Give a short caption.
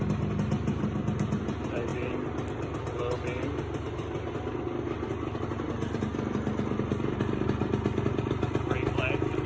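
Vespa 50 Special scooter's small two-stroke engine, fitted with a performance exhaust, starting up and running loudly.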